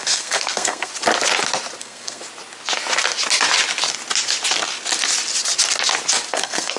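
Paper rustling as the pages of a small printed booklet are handled and leafed through: a run of crisp crinkles and flicks, with a brief lull about a third of the way in.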